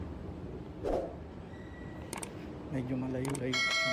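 Train ride with a low steady rumble, a dull thump about a second in and a few sharp clicks, then near the end a bright chime of several ringing tones that rings on past the end: the train's signal chime.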